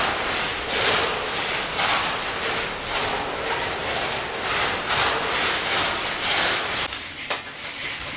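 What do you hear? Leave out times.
Long-handled paint roller spreading wet epoxy floor paint over a concrete floor in repeated back-and-forth strokes.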